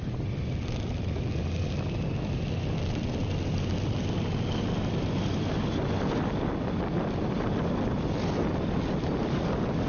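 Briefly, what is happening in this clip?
Steady wind buffeting the microphone of a moving motorcycle, a dense low rumble that covers the ride's engine and road noise.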